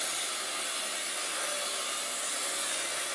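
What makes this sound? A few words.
angle grinder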